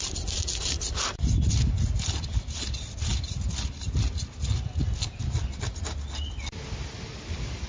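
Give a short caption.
Metal fish scaler scraping the scales off a whole tilapia in quick, repeated strokes.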